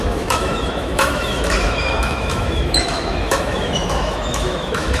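Crossminton rackets striking the speeder during a rally, a sharp hit roughly every half second to second, several of them loud. Short high squeaks of court shoes come between the hits, over the steady din of a sports hall.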